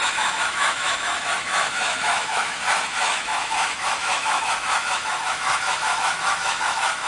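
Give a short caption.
Steam-locomotive chuffing from the sound decoder of a Hornby 00 gauge DCC Duchess model, played through the model's small onboard speaker. A quick, even run of chuffs starts abruptly and keeps up a steady beat as the train runs.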